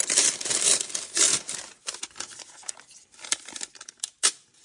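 Brown packing paper rustling and crinkling as it is handled and sliced with a Spyderco Manix 2 Lightweight folding knife to test the blade's sharpness. There are scattered small clicks and one loud, sharp click about four and a half seconds in.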